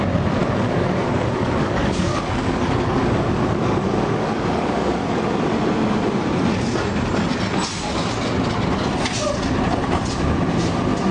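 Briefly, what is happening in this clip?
Automated side-loader garbage truck working close by: the diesel engine and hydraulics run loudly and steadily, with scattered clanks and bangs as the mechanical arm grabs, lifts and dumps the plastic trash cans.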